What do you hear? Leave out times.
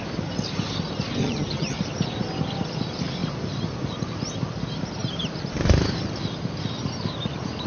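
Many short, high bird chirps and peeps, over a continuous fast-pulsing high trill.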